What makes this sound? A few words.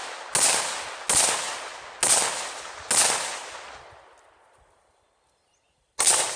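rifle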